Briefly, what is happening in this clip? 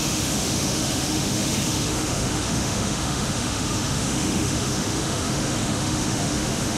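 Light single-engine propeller aircraft heard from inside the cockpit: the piston engine and propeller run at a steady, unchanging drone under a loud, constant rush of air.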